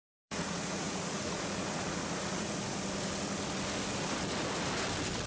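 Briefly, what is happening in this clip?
Steady rushing engine and wind noise of the low-flying aircraft carrying the camera, with a steady low hum underneath.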